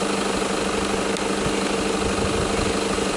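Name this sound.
vehicle engine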